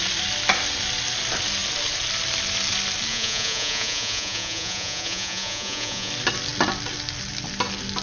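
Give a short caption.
Pierogi frying in hot butter in a nonstick pan: a steady sizzle, with a few sharp clicks of metal tongs against the pan as they are turned.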